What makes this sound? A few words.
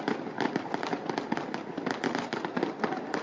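fireworks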